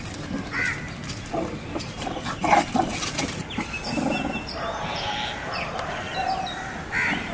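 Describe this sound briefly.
Young shih tzu puppies giving short, irregular yips and squeals as they play-fight, with a few sharp clicks among them.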